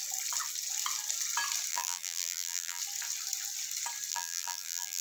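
Chopped onions and green chillies sizzling in hot oil with whole spices in a non-stick kadai; the steady hiss starts abruptly as they go in. Scattered taps and scrapes of a wooden spatula against the steel bowl and pan, some with a brief ring.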